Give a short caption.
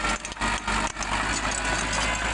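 Mini crawler bulldozer's diesel engine running under load as it pushes soil. The sound is steady.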